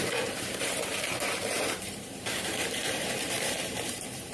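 Plastic instant-noodle packet crinkling and crackling as it is handled in the hands, irregular, with a sharper crackle about a third of a second in.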